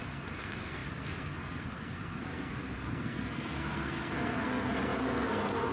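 A passing vehicle's motor, quiet at first and growing louder over the last few seconds, under outdoor ambience with a short high chirp repeating about every two seconds.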